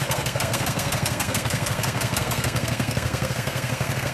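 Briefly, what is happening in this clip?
Lanz Bulldog tractor's single-cylinder hot-bulb two-stroke engine running, a rapid, even chugging of sharp exhaust beats.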